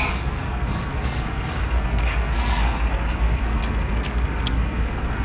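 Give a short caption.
Eating a whole brown crab in sauce: wet sucking and biting at the shell and roe, with small scattered clicks of shell and teeth. A steady low rumble runs underneath.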